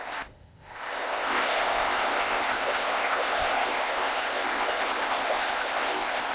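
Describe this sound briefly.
Steady running water, like a flowing stream, with a smooth even rush.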